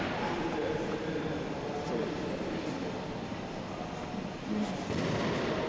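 Low murmur of onlookers' voices in a gym, with one short, loud thud-like burst about five seconds in.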